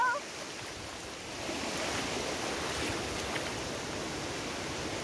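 A child's brief high-pitched squeal right at the start, then a steady wash of shallow surf and water splashing around feet.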